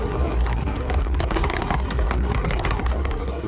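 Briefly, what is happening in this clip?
Wind rumbling on the microphone of a camera riding on a moving bicycle in city traffic, with car noise mixed in. A scatter of sharp clicks and knocks runs through it.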